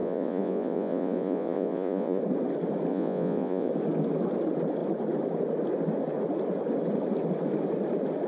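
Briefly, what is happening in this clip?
Shallow river rushing and gurgling over rocks in a riffle, a steady, unbroken water noise close to the microphone.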